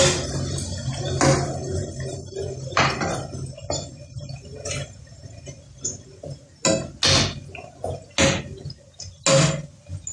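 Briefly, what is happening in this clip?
Hot oil sizzling around rghaif (Moroccan layered flatbreads) in a frying pan.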